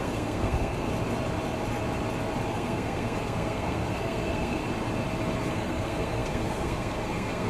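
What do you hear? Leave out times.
Hermetic compressor of a General Electric Monitor Top refrigerator running steadily, a continuous hum with one steady tone, a sound the owner finds not very healthy. It is running with its sulfur dioxide charge long since leaked out through a broken line.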